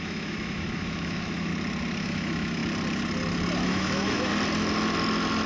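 Rotax 277 single-cylinder two-stroke engine and propeller of an Earthstar Laughing Gull ultralight running at low power while the aircraft taxis, growing steadily louder as it comes closer, with the pitch shifting a little about three and a half seconds in.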